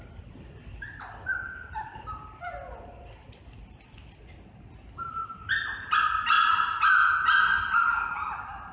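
Dog whining and yipping in short high calls, building about five and a half seconds in to a louder run of high whines that fades out near the end.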